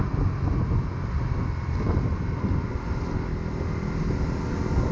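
150 cc single-cylinder underbone motorcycle engine running steadily while riding along the road, with wind buffeting the microphone.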